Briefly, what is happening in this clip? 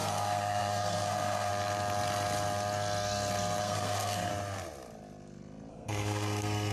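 Small two-stroke power-tool engine running steadily at high revs, its pitch dipping sharply and recovering a few times as it bogs under load.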